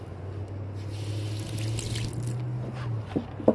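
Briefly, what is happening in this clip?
Water running steadily.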